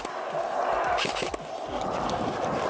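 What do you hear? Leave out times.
Airsoft guns firing rapid bursts of sharp clicks.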